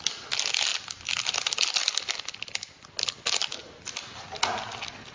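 Clear plastic accessory bags crinkling and rustling as hands pick through a smartphone's accessory box, with irregular crackles and small clicks.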